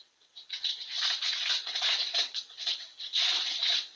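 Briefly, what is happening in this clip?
Foil wrapper of a hockey card pack being torn open and crinkled by hand.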